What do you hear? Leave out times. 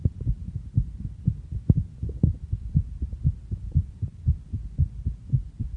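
A human heartbeat heard close against the chest: a steady run of low paired lub-dub thumps.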